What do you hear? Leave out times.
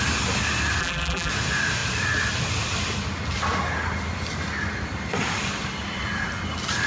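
Crows cawing in the distance over a quiet outdoor background, with three short sharp snaps spread through.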